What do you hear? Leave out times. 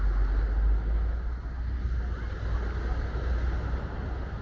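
Small sea waves breaking and washing up a sandy beach.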